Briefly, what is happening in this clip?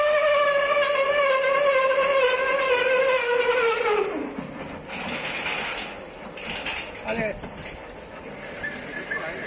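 Rebar threading machine cutting thread onto a TMT bar with its chaser die head.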